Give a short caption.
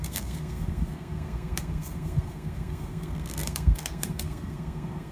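Light plastic clicks and rubbing as a diamond-painting drill pen is handled and its soft coiled grip is worked along the barrel.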